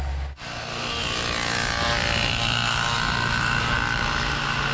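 Honda CG160 single-cylinder motorcycle engine running steadily on the road. The sound breaks off sharply under half a second in and picks up again, growing slowly louder.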